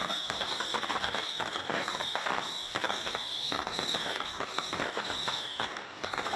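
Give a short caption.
Strings of firecrackers going off in a continuous, dense rapid crackle. A high-pitched falling chirp repeats over it throughout.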